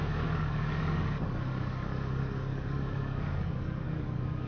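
Ski-Doo 600 ACE snowmobile's three-cylinder four-stroke engine running at a steady pitch.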